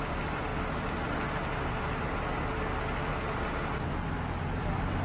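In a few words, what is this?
vehicle engine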